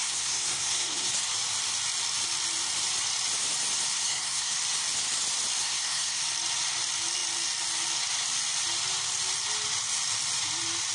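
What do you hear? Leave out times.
Handheld electric angle grinder running steadily at high speed with a whine, its abrasive disc resurfacing the worn contact faces of steel engine rocker arms so the valve clearance can be set correctly.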